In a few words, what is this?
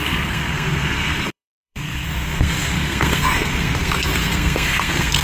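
plastic bag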